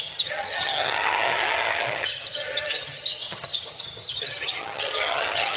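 Basketball game sounds in a near-empty arena: the ball bouncing on the hardwood court with repeated sharp knocks, and voices calling out on and around the court.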